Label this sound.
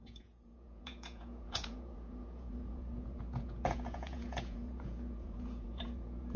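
scuba regulator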